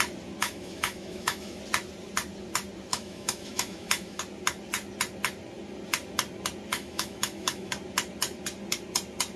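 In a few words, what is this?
hammer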